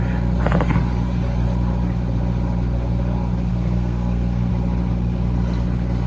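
Steady low electrical hum of a running reef aquarium's pumps and equipment.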